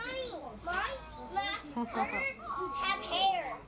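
A young girl's high voice chattering, with a laugh about two and a half seconds in.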